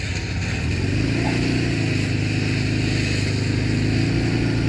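Fire-fighting pump engine running steadily, picking up speed about a second in and then holding at the higher speed.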